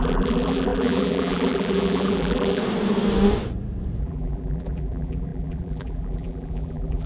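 Many honeybees buzzing together in a steady low hum, which cuts off about three and a half seconds in. It gives way to the quieter low rumble of a car on the road, with a few faint ticks.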